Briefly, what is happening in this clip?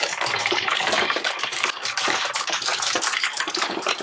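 Dozens of glass marbles tipped from a plastic tub onto a wooden marble run, rolling and clattering down its tracks, holes and ramps in a dense, continuous stream of clicks.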